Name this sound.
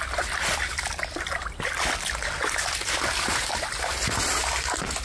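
water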